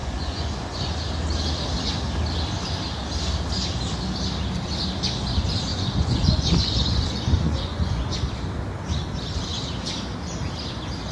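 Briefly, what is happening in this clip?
Many small birds chirping in a dense, continuous chatter.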